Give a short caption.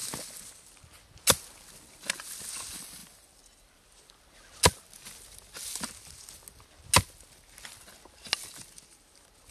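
Hoe blade chopping into dry earth at a burrow.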